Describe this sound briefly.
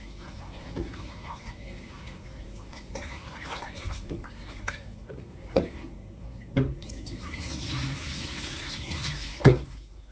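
Water running from a tap into a kitchen sink.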